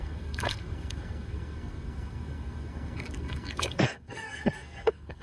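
A hand sloshing and squelching through muddy water in a small flooded hole, with a few sharp splashes about three and a half to four and a half seconds in.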